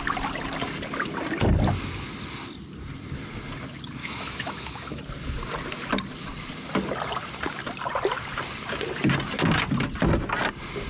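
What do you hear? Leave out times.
Water lapping against an aluminium jon boat's hull.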